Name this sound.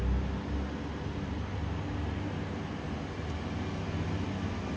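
diesel railcar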